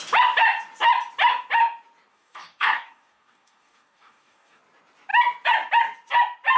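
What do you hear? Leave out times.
German Shepherd puppy yelping and yipping in short high-pitched calls, some sliding in pitch.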